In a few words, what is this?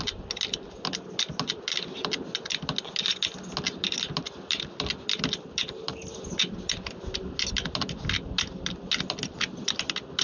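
spanner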